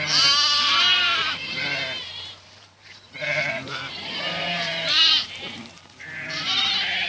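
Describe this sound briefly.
A flock of sheep bleating.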